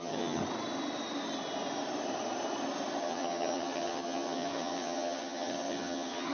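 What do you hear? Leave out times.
Cordless drill working into a caravan's side panel: two short runs.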